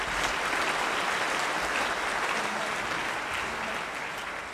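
Audience applauding steadily, slowly fading toward the end.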